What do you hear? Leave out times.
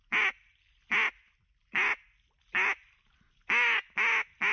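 A mallard duck call blown by a hunter to draw in ducks.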